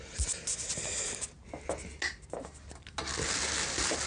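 Plastic trash bag rustling and crinkling as it is pulled off an amplifier, with a few sharp clicks and knocks. The rustle becomes steadier about three seconds in.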